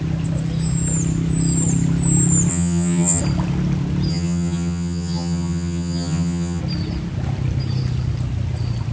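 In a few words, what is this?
engine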